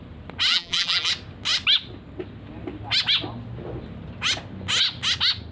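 Young caged birds giving short, harsh begging calls in quick clusters of two or three as they are hand-fed from a stick, about a dozen calls in all.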